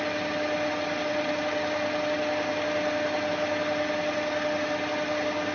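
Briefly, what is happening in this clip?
Metal lathe turning a stainless steel pin held against a live centre, taking a cut. The machine runs with a steady, even whine over the hiss of the cut, without change.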